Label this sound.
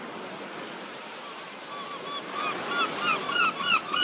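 ocean surf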